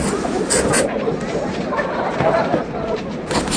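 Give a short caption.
Pencil writing on paper: three bouts of quick scratching strokes.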